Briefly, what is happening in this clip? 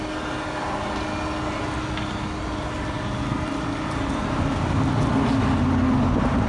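A camper van's electric roll-out awning extending.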